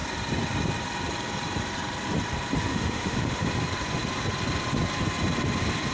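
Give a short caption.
Small motorcycle engine running at low road speed, with a thin steady whine over its hum.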